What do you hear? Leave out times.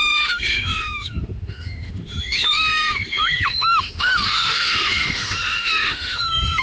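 A flock of gulls calling over food in a dense, overlapping clamour of squeals and yelps.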